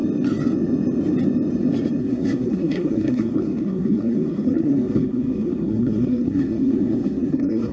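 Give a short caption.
Propane gas burner running steadily under a pan of roasting crushed ore, a dense low rushing noise.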